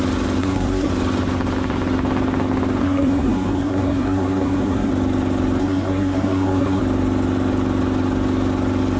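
Enstrom helicopter in cruising flight, its engine and rotors droning steadily at an unchanging pitch.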